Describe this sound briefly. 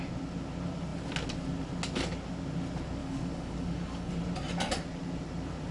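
A steady low hum runs throughout, with a few short knocks and clicks on top.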